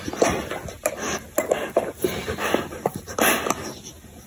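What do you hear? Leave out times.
Dogs gnawing and chewing on a bone, a run of irregular crunches, clicks and scratchy scraping.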